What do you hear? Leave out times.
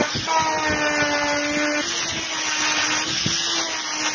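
Angle grinder with a felt buffing wheel polishing a steel sword blade: a steady motor whine over a hissing rub.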